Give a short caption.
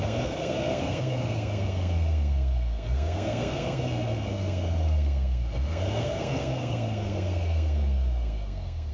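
BMW 320d E90's 2.0-litre turbodiesel heard at the exhaust tailpipes.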